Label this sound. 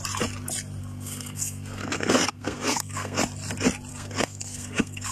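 freezer frost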